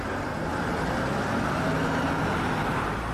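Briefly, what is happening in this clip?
City road traffic: cars and a heavier vehicle passing on a wet street.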